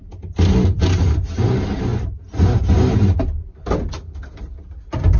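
Rough rubbing and scraping inside a truck's sleeper cab, in three bursts: a long one of about two seconds, a shorter one, and a brief one near the end. This is material being handled and pulled at the cab walls while the interior is gutted.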